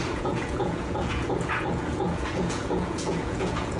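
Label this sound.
washing machine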